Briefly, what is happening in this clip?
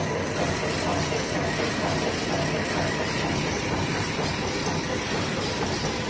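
A 12-roll wet wipe folding, stacking and packaging machine running: a steady, dense, rapid mechanical clatter of its moving parts.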